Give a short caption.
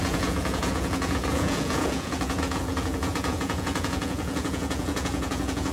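Hendrick Motorsports V8 race engine on an engine stand, just fired up on its first start after final assembly.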